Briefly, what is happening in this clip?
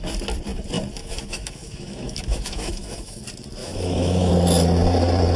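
Gas-powered vibratory plate compactor running steadily, packing a base of 3/4-inch crushed stone and stone dust.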